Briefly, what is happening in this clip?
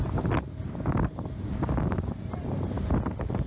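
Wind buffeting the microphone on a fast-moving boat, over the steady rumble of its engine and water rushing and splashing against the hull, with irregular gusts and splashes.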